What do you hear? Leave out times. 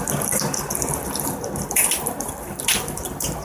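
Serval kittens chewing and gnawing raw chicken necks, a run of short, irregular clicks and smacks as they tear at the meat and bone.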